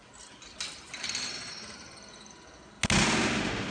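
A gymnast landing a high-bar dismount on a landing mat: one sudden loud thud about three seconds in, with the sound of the mat fading over the following second. A few faint knocks come before it.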